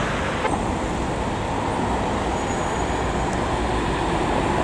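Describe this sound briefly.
Steady vehicle running noise.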